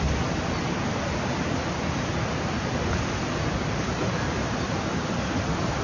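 Steady outdoor ambience beside a shallow rocky river: an even rushing hiss with some uneven low rumble underneath.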